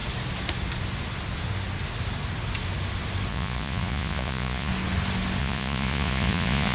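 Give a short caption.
Forest ambience: a low, steady rumble, with an insect calling faintly in a quick, even pulse above it.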